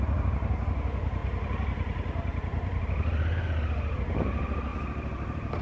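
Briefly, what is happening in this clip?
Honda Africa Twin CRF1000L's parallel-twin engine running as the motorcycle pulls away and rides off at low speed.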